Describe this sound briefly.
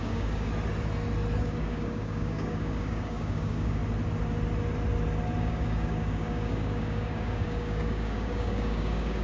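Sumitomo SH210-6 excavator's diesel engine running steadily under work: a constant low drone with a faint higher whine above it.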